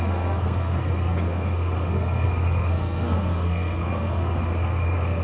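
Restaurant room noise: a steady low hum with faint voices murmuring in the background.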